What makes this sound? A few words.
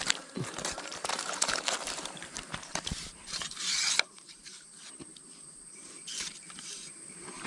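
handling noise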